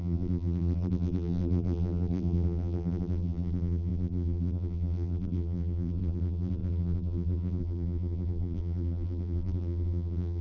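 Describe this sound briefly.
Steady low cabin rumble of a Boeing 737-500 rolling on the ground after landing: its CFM56 engines at low thrust and the landing gear running over the pavement, heard from inside the cabin over the wing.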